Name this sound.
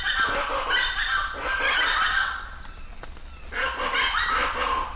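animal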